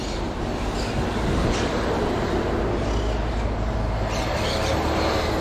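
A motor vehicle's engine running close by, a low rumble that swells about one and a half seconds in, with a steady hum joining about three and a half seconds in, over outdoor street noise.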